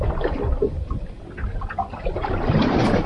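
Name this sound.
water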